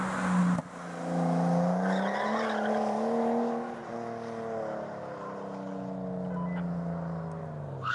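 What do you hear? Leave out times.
Nissan R32 Skyline driven hard around an autocross course.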